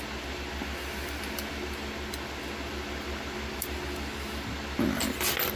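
Small metal parts of a disassembled GMX MX lock clicking as they are handled: a few faint clicks, then a quick run of louder clinks about five seconds in, over a steady low hum.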